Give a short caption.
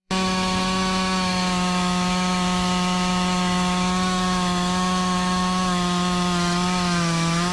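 Two-stroke Stihl chainsaw in a Granberg Alaskan chainsaw mill running at full throttle as its chain rips lengthwise through a log.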